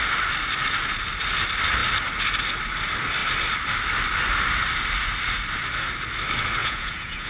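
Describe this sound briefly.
Steady rushing and scraping of a rider sliding fast down groomed, hard-packed snow.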